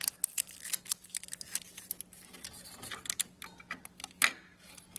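Scattered light clicks and rustles of fingers and tape working among the cables and parts inside a desktop PC case to retrieve a loose CR2032 coin-cell CMOS battery. One sharper click comes near the end, over a faint steady hum.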